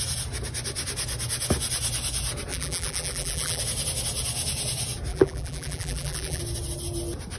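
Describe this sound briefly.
Baking soda being sifted through a fine stainless-steel mesh sieve, a soft, steady scratchy rustle of powder against the mesh.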